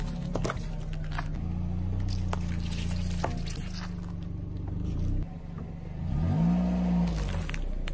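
A car tyre rolling over and crushing cartons of tomato sauce with crackling and squishing, then flattening a plastic box of lit birthday candles. Under it runs the car engine's steady low hum, which briefly rises and falls in pitch about six and a half seconds in.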